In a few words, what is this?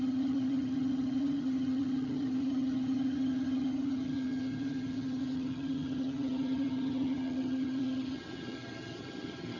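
shop vacuum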